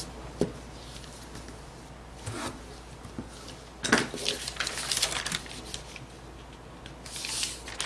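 Sheets of thin pattern paper rustling and crinkling as they are handled, folded and smoothed flat on a table, in a few short bursts with quieter pauses between them.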